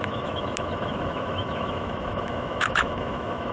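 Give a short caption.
Outdoor ambience before a storm: a steady hiss with a faint even drone.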